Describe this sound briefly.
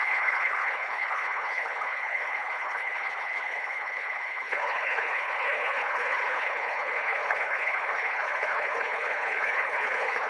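H0-scale model train running on the layout track, heard from a wagon riding on the rails.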